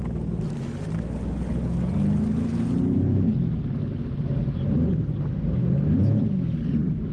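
Personal watercraft engine run at low speed, the throttle worked up and down several times so the engine note rises and falls, as the craft is manoeuvred through shallows where it has just run onto something. Water swishes along the hull, and there is a knock right at the start.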